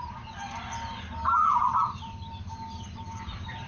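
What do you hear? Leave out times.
Local-strain zebra dove (perkutut) singing.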